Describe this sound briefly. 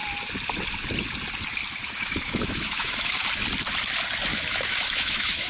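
Irrigation water pouring from the open end of a 4-inch lay-flat plastic pipe onto a jute sack and running into the furrows: a steady splashing and trickling.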